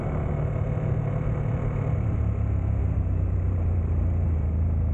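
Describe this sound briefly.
Motorcycle engine running under way, with wind and road noise.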